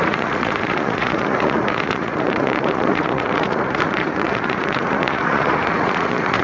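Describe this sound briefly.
Steady rushing of wind over a bicycle-mounted camera, mixed with bicycle tyres hissing on a rain-wet road. Many small ticks run through it, with two sharper knocks.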